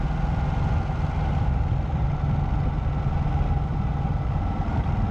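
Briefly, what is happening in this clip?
Motorcycle engine running at steady road speed, its pitch drifting gently up and down, under a constant rush of wind and road noise from riding on a wet road.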